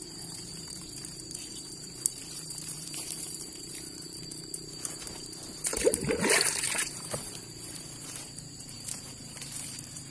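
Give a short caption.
Outdoor rural ambience with a steady high-pitched insect drone.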